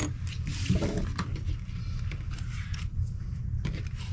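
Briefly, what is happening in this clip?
Thick transparent plastic sheet being handled and clipped in place.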